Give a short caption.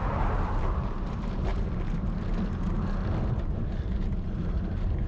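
Steady wind and road rumble on a camera riding along on a bicycle climbing a road.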